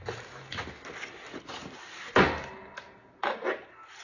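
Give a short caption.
Cardboard packaging handled: rubbing and scraping as a rigid perfume box is opened and its inner box slid out.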